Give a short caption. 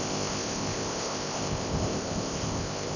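Steady rushing hiss of wind through the trees, with a fluttering low rumble on the microphone and no distinct calls or knocks.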